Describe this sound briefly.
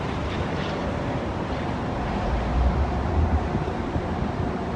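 Wind buffeting the microphone over a steady low rumble from a distant approaching train.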